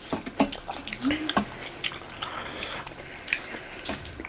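Wet, squelchy eating sounds: fingers mixing maida dhindo into runny fish curry on metal plates and food being eaten by hand, with many short scattered clicks.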